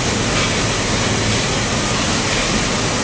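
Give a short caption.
Steady rushing industrial noise with no distinct events: the background din of a hot process plant.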